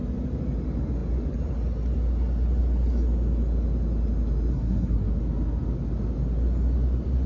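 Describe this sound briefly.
Cabin noise inside an Embraer 190 airliner landing: a steady low rumble of its turbofan engines and airflow, and of the wheels on the runway after touchdown.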